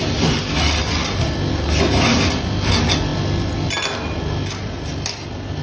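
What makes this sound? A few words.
spatula scraping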